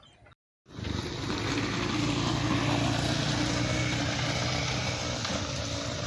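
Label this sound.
duck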